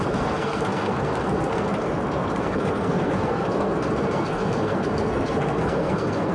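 Ship's anchor chain paying out freely after the anchor is let go, its heavy steel links running across the deck and down the hawsepipe in a continuous loud clatter.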